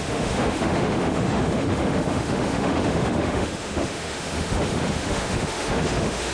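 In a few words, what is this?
boat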